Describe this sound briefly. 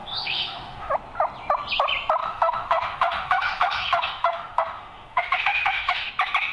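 Turkey calls: long runs of quick, evenly spaced yelping notes, repeated through most of the stretch, of the kind heard on a spring turkey hunt.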